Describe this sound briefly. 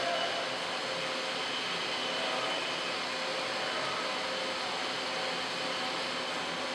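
Rod threading machine running, its rotating die head cutting a thread on a stationary steel rod, with a steady whine over a constant hiss.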